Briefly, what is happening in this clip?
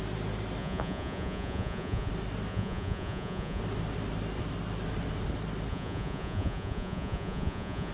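Bosch inverter heat pump outdoor unit running in a defrost cycle: a steady inverter compressor hum made of several low tones, holding an even level.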